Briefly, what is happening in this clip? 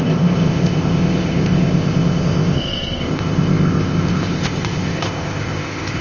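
Large tractor's diesel engine running steadily under load, heard from inside the cab while it pulls a Horsch Joker cultivator through stubble.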